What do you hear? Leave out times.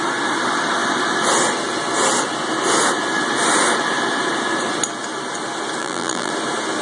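Bethlehem Barracuda glassblowing bench torch running with a steady hiss while glass is worked in its flame.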